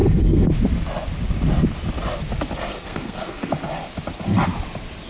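Horse's hoofbeats cantering on a sand arena, loudest in the first second as the horse passes close, then quieter as it moves away.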